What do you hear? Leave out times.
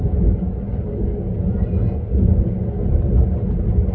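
Passenger train running at speed between stations, heard from on board: a steady low rumble of wheels on the rails, with a droning tone from the running gear.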